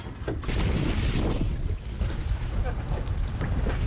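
Wind buffeting the microphone, getting louder about a second in, over water sloshing around a dinghy alongside a boat's hull.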